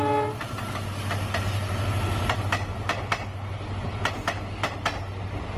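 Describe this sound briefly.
EMD WDG4 diesel locomotive working hard as it approaches, with a heavy low drone.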